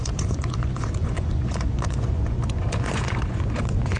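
Clear plastic bags crinkling as they are handled, with scattered small crackles and ticks.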